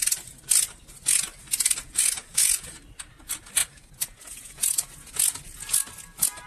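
Ratchet pawls clicking at a bicycle's rear hub, in short bursts about twice a second as the mechanism is worked back and forth.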